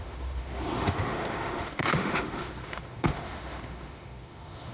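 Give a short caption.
Aggressive inline skate wheels rolling on concrete.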